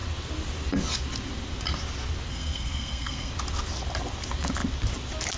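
Light clicks and taps of clear plastic trading-card holders and sleeves being handled and set down on a play mat, with one sharper knock about a second in.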